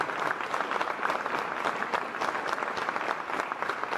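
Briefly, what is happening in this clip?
An audience applauding with steady, dense clapping that does not let up.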